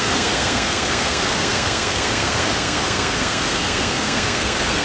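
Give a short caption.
Misol-Ha waterfall: falling water rushing in a steady, loud wash of noise.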